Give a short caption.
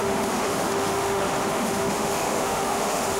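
Loud, steady engine drone with a slowly wavering pitch, unbroken throughout.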